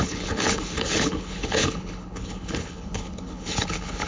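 Paper banknotes rustling and flicking as a five-dollar bill and four one-dollar bills are counted out by hand. The crisp rustles come thick in the first two seconds, then thin out to a few.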